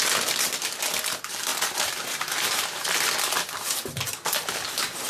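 Crumpled newspaper packing paper crinkling and rustling as it is pulled open and unwrapped by hand: a continuous run of crackles.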